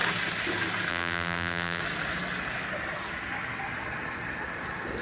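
Sanches Blanes geared pillar drill running with no load: a steady whir from the motor and gearbox that gradually gets quieter, with one sharp click about half a second in.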